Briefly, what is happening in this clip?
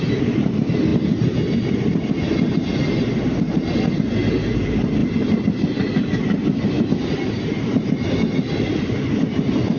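Vintage Wagons-Lits carriages of the Venice Simplon-Orient-Express rolling past at speed.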